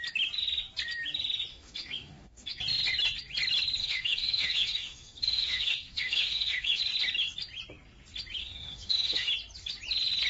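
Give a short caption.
Prenjak warbler calling noisily.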